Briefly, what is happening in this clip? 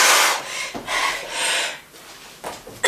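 A woman breathing hard from exertion.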